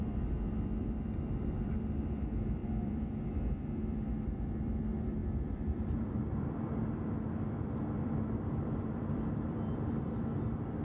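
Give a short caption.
Airbus A320 cabin noise from a window seat over the wing in flight: a steady jet-engine and airflow roar with a low hum.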